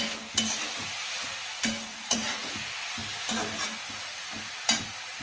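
Grated beetroot frying and sizzling in ghee in a steel kadhai while a metal spatula stirs it, scraping the pan, with a few sharp knocks of the spatula against the pan now and then.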